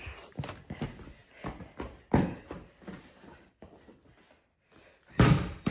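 Basketball bouncing on a hard floor: a quick run of light bounces, then a pause and one much harder bounce near the end.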